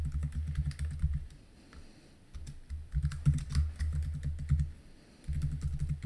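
Typing on a computer keyboard: quick keystroke clicks in three runs with short pauses between them, and a low hum sounding along with each run.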